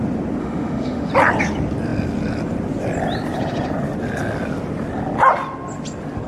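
Dogs barking: two sharp single barks about four seconds apart, the second the louder, with fainter short calls between.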